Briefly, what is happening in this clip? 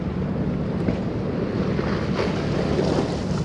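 Steady low rumble of wind on the microphone over the wash of the sea, with a few faint clicks.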